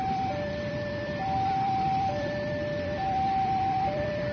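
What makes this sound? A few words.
level crossing alarm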